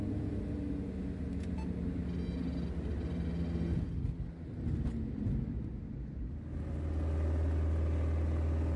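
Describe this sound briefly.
Single-engine light bush plane's piston engine and propeller heard from inside the cabin, running at moderate power.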